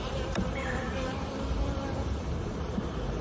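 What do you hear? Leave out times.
Honeybees buzzing over an open hive: a steady hum with individual bees droning past, their pitch rising and fading.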